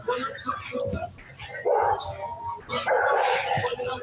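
A dog barking faintly twice, a short bark about two seconds in and a longer one about a second later.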